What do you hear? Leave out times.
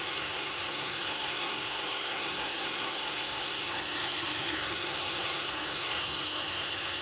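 Milwaukee M12 Fuel 3404 hammer drill running loud and steady in hammer mode, boring a half-inch masonry bit into a concrete block without a pause.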